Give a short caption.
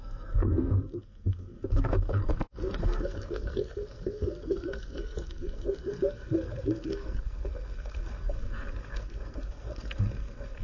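Muffled underwater sound picked up by a diving camera: a steady low water rumble with gurgling and scattered knocks.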